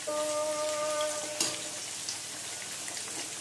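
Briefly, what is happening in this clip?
Battered potato slices deep-frying in hot oil in a wok, sizzling and crackling steadily, with a few clicks of the skimmer.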